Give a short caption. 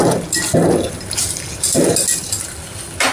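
A wooden spatula scraping and knocking against a kadai as a thick tomato-onion masala is stirred, in irregular strokes.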